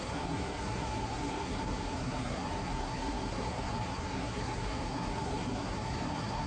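Steady rushing hum inside a moving cable car cabin, with a thin, constant whine above it.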